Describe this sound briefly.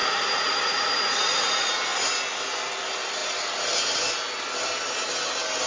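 Evolution R355 metal chop saw running with a high steady whine.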